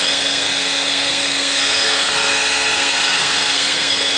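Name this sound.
vacuum cleaner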